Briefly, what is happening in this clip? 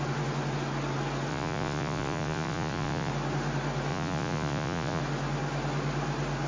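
Steady drone of a helicopter: a constant low hum under an even hiss, unchanging throughout.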